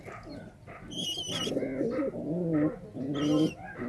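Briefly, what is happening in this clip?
Domestic pigeons cooing.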